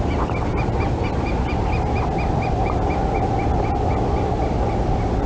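A bird calling a fast series of short, identical notes, about four a second, that fade out about two-thirds of the way through, over a faint steady low rumble.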